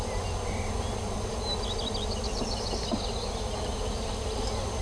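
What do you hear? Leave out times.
Honeybees buzzing steadily around an opened hive.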